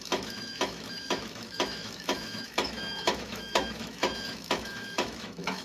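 Hoverboard motor controller beeping while the motors drive in reverse: short, evenly spaced beeps about twice a second, each with a sharp click.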